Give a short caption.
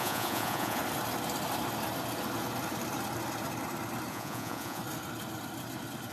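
Tractor's diesel engine running steadily while its mounted reaper cuts standing sesame crop.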